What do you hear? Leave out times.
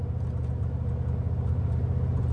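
A few faint clicks and clunks.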